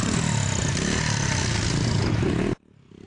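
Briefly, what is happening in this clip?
Small pit bike engine revving hard and unevenly, close by, with some clatter.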